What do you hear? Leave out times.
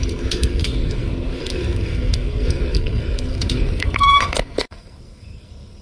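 Bicycle ride on a paved trail: wind rumble on the microphone with rapid rattling clicks from the bike.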